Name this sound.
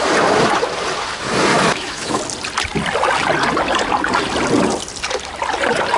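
water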